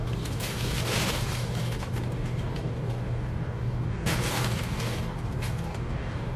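Plastic bag of wheat flour rustling as flour is scooped out with a spoon and dropped into a bowl, in two spells, near the start and past the middle, over a steady low hum.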